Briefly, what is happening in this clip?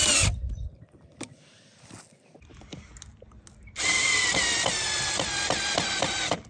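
Cordless drill-driver driving screws through steel table-leg mounting plates into a wood slab.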